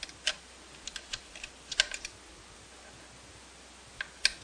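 Light, irregular metallic clicks and taps as a thin steel sealing plate is handled and seated onto a chainsaw's chain brake mechanism.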